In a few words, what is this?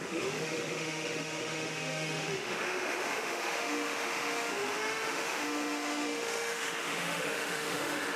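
race car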